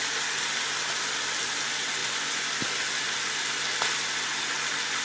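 Frozen mixed vegetables sizzling steadily in hot oil in a frying pan, with a few faint clicks.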